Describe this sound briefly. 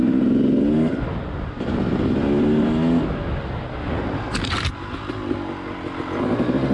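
A motor vehicle's engine running hard, its pitch climbing and dropping back several times as it revs up through the gears.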